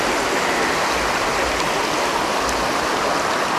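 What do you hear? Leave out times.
River water rushing steadily over a rocky riffle.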